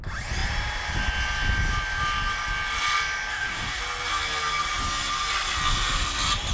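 DeWalt circular saw spinning up and cutting a plumb cut up through a wooden roof-truss rafter tail, the blade whining steadily in the wood, then cutting off suddenly near the end as the cut is finished.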